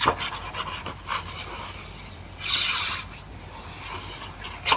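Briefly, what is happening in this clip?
A glue stick rubbed in quick short strokes across card stock, making a dry scratchy rubbing.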